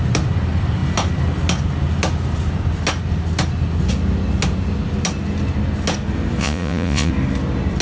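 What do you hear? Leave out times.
Ice being chipped and broken up in an insulated cooler with a handheld tool.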